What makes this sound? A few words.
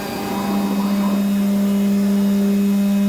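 CNC router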